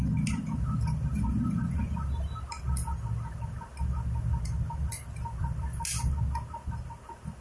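Fast, even ticking, about four to five ticks a second, over a low rumble, with a few sharper clicks here and there.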